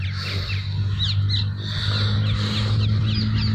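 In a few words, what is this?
bird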